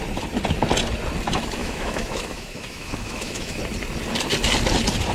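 Mountain bike coasting down a rough trail: the rear hub's freewheel ratchet ticks and the chain and frame rattle over a steady low rumble.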